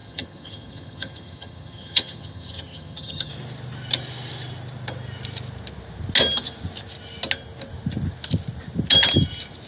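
Screwdriver clicking and scraping against rear drum brake hardware while prying at the horseshoe clip on the parking brake shoe. Scattered light clicks, with sharp ringing metal clinks about two, six and nine seconds in.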